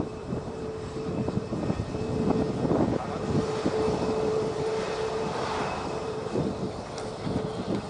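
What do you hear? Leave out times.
Airbus A320neo's twin turbofan engines at climb power as the airliner climbs away after takeoff: a continuous rumble with irregular crackle and a steady hum underneath.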